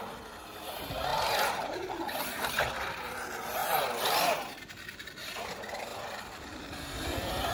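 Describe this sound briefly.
Electric radio-controlled car driving hard over concrete: the motor whine rises and falls several times as it accelerates and backs off, over a constant scraping and grinding of tyres on the surface.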